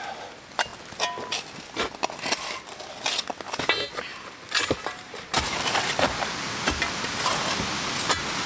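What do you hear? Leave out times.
A steel shovel scraping and stabbing into rocky, leaf-strewn soil, with stones clinking and dirt dropping as it is backfilled around a concrete pier form.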